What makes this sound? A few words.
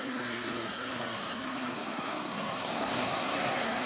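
tractor engine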